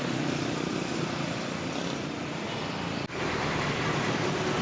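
Street traffic: motorcycles and cars passing with their engines running and tyres on asphalt. There is a brief dropout a little over three seconds in where the recording is cut.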